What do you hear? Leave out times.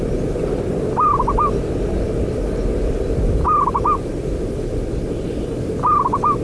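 Zebra dove (perkutut) cooing.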